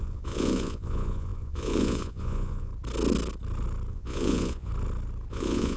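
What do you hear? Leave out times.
Cat purring steadily.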